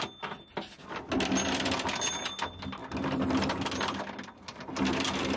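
Rusty anchor chain clanking and rattling link on link as it is hauled by hand and fed down into the anchor locker, where the chain has clogged up.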